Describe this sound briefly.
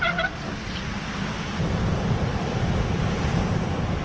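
Ocean surf washing on a beach, with wind buffeting the microphone: a steady rush of noise with a heavy low rumble.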